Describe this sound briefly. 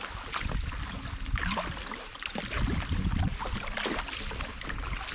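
Canoe paddle strokes dipping and splashing in the water at an uneven pace, with some wind on the microphone.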